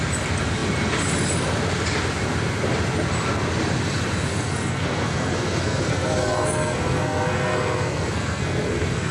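A CN freight train's tank cars and covered hoppers rolling past: a steady rumble of steel wheels on rail. About six seconds in, faint high tones rise over it for a couple of seconds.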